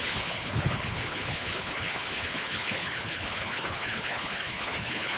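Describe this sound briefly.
Steady seaside ambience of surf and wind, under a continuous high insect buzz.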